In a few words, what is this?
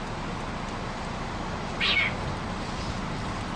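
cat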